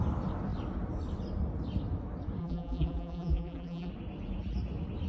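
Low rumble of an aircraft passing overhead, mixed with wind on the microphone, while small birds chirp repeatedly over it in short falling notes, with a quick trill about three and a half seconds in.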